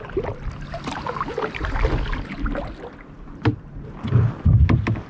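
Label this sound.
kayak paddle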